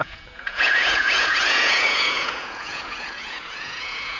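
ZD Racing 08426 RC drift car's electric motor whining with wavering pitch and its tyres hissing on gravel as it pulls back onto the path and accelerates away. It starts about a second in and fades as the car moves off.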